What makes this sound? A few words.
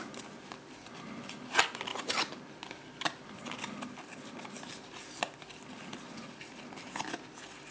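foil wrapper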